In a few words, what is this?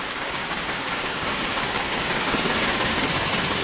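steam train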